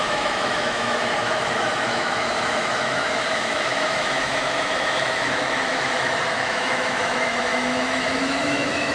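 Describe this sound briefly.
Electric commuter trains running along the track: a steady rail rumble.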